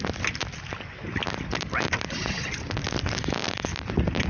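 Irregular clicks, knocks and scrapes as a fishing handline with several small hooked fish is hauled in by hand over the side of a wooden outrigger boat, over a steady low rumble.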